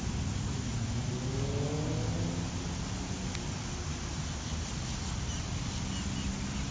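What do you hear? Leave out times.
Steady low rumble of road traffic.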